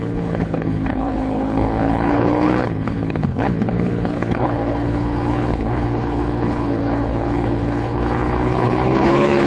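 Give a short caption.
Aprilia SXV550 supermoto's V-twin through a full Silmoto exhaust, accelerating hard through several gear changes, its pitch climbing and dropping back at each shift.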